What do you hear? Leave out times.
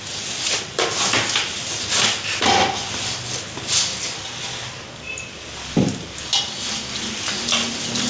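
Hand kneading whole-wheat chapati dough in a stainless steel bowl: irregular presses and slaps of the dough.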